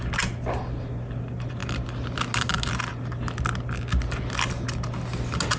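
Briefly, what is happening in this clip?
Scattered sharp clicks and brief rustling as a plastic thermostat wall plate is handled and its thermostat wires are pulled back through the plate's opening.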